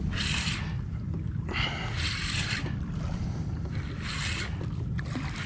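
Wind rumbling on the microphone, with water slapping and hissing against a kayak hull in short bursts every second or two.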